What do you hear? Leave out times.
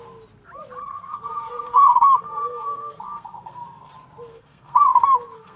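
Zebra doves (perkutut) cooing.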